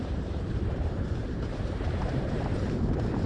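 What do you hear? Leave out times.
Wind buffeting a skier's camera microphone while skiing downhill on a groomed piste: a steady low rumble that grows a little louder as the skier picks up speed.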